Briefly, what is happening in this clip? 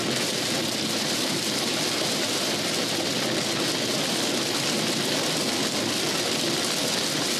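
Heavy rain pelting the windshield and roof of a moving vehicle, heard from inside the cabin as a steady, dense hiss.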